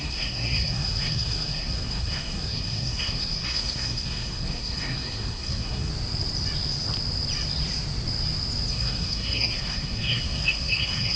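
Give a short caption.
A steady, high-pitched summer insect chorus trilling without pause, with scattered short bird chirps and a low background rumble.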